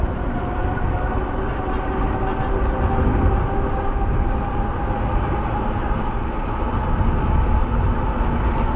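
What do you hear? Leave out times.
Ride1Up Cafe Cruiser e-bike on the move: wind rumbling on the microphone and tyre noise on pavement.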